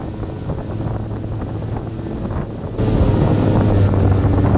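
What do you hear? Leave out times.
Twin brushless motors with 10-inch propellers on an RC glider droning steadily in flight, with wind rushing over the microphone.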